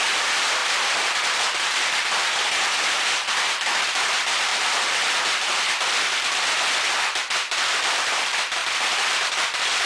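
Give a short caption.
A 20,000-count roll of red Chinese firecrackers going off in one continuous rapid crackle of bangs, with a brief break just after it starts.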